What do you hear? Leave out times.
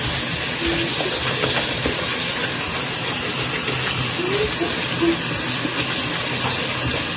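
Tap water running steadily into a bathroom sink and splashing over a wet Vessi mesh sneaker, with a soft-bristle brush scrubbing the soapy fabric.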